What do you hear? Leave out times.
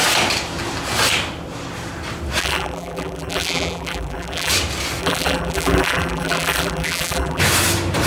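Hand sanding of a wall.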